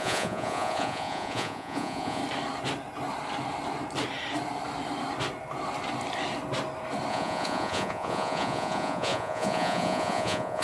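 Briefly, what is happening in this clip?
Large-format HP inkjet printer printing a wide sheet: a faint steady whine from its mechanism, with short clicks scattered through it.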